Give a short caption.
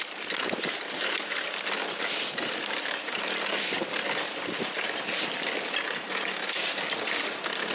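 Choppy water lapping and splashing against a small inflatable boat, with wind noise and a continual run of clicks and creaks from the boat's pedal-drive mechanism.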